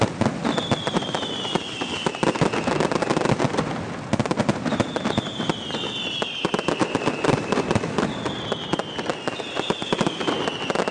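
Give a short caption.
Mascletà: strings of firecrackers going off in a dense, continuous rapid-fire barrage of bangs.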